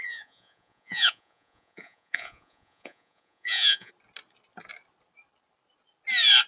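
Blue jay giving a series of short, harsh calls, each sliding down in pitch, the first joined by a loud flap of wings as it lands. Faint clicks of seed being pecked fall between the calls.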